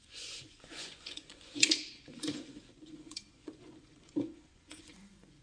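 Handling noise: a couple of brief rustles, then scattered sharp clicks and light knocks at irregular intervals, the loudest about one and a half seconds in. These are hands and the handheld camera brushing and knocking against engine-bay parts.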